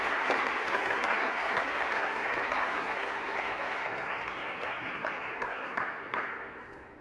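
Audience applauding, loudest at first and then dying away over about seven seconds, with a few last scattered claps near the end.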